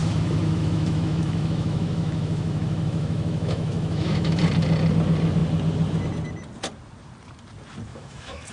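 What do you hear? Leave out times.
Nissan Titan pickup's V8 engine drawing closer and louder as the truck pulls up, idling steadily.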